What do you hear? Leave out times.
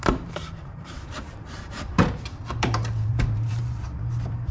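Scattered knocks, clicks and rubbing as hands work loose car interior trim panels.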